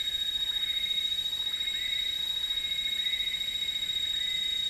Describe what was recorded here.
Bukit Teresek Hill, rainforest ambience around noon, (zoom h2, binaural)